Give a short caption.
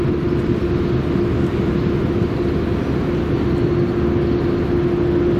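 Steady outdoor background noise: an even rush with one constant low hum running under it.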